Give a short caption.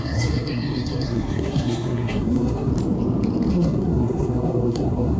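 A songbird singing faintly: two quick rising whistled notes.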